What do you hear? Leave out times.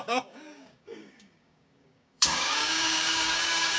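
A man laughing briefly.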